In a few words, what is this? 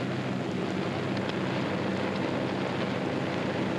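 aircraft engine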